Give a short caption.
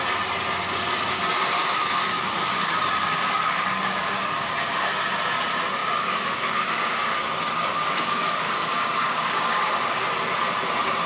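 Model railway locomotives running on the layout, their small electric motors whirring steadily as the trains and wagons roll over the track, with occasional clicks.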